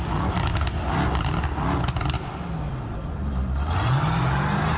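Brabus B700 Mercedes E-Class's twin-turbo V8 being revved while standing still. The engine note rises and falls several times, with a string of sharp exhaust crackles and pops through the first half and another rev climbing about three and a half seconds in, echoing in an underground car park.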